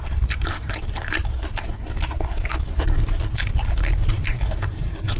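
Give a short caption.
A person eating close to the microphone: steady wet chewing, with crisp crunches from bites of raw cabbage leaf.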